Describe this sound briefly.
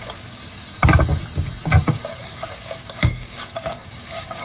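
Stir-frying in a wok: a wooden spatula stirring and tossing crisp fried pork chop pieces with diced peppers, the wok lifted and tossed, making irregular knocks and scrapes over a light sizzle.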